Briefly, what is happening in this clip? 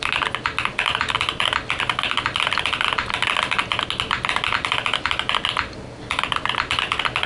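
Fast, continuous typing on a Shelby80 mechanical keyboard with lubed and filmed Nebula switches in an aluminum plate, fully foam-dampened, with CRP Desko R4 keycaps: a dense stream of keystroke clacks with brief pauses now and then.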